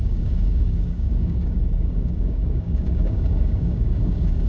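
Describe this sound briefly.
Car driving along a road: a steady low rumble of engine and tyres.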